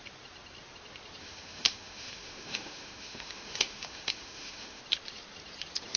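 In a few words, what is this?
knife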